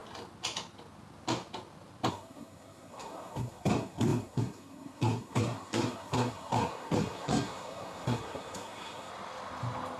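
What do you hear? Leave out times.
Sharp knocks on a particleboard bed frame as it is assembled, with panels or fittings struck into place. A few single knocks come first.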